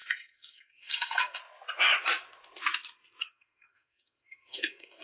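Table eating sounds: a spoon stirring and clinking in a glass mug of corn porridge, with short sips and mouth noises. They come scattered, bunching up in the middle with one sharp clink a little under two seconds in.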